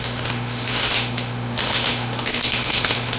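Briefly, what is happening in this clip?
Plastic packaging bags crinkling and rustling as they are handled, in irregular crackly bursts.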